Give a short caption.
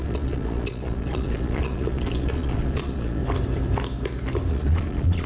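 Close-miked chewing of BBQ pizza, with irregular small mouth clicks, over a steady low hum.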